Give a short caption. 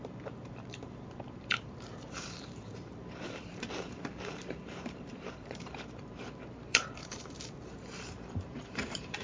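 Close-up eating sounds: a person biting and chewing crisp fried pork cutlet (donkatsu) and bibimbap, with occasional sharp clicks.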